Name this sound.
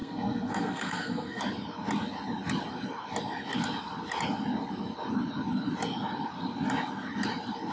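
computer mouse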